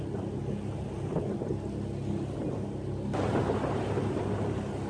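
Tour boat's engine running steadily with a low hum as the boat moves along the river. About three seconds in, a louder rushing noise sets in over it.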